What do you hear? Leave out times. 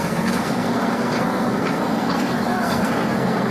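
Caterpillar 320B hydraulic excavator's diesel engine running steadily as its bucket tears into a stucco building wall.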